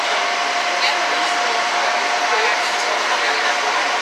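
Small harbour boat's engine running steadily while under way, a constant drone with one held whine, mixed with the rush of water and wind past the hull.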